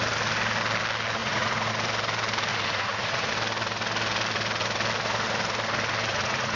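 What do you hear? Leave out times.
Air ambulance helicopter running on the ground, a steady, unbroken turbine and rotor noise.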